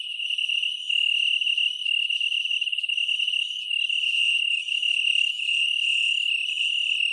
Sound effects > Animals
Loud chirping bugs
Cicadas? I have no idea. Recorded on my phone and then edited (mostly high passed) to get rid of background noise and make it loop, though it's not completely seamless.
insect, loop, bug